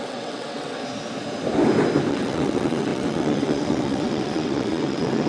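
Forced-air propane forge burner lighting off: the steady hiss of the blower air and torch jumps, nearly two seconds in, to a louder, steady rushing burn. The burn is a little uneven, what the maker calls struggling, a sign of too little gas pressure from the tank regulator and an air-fuel mixture not yet right.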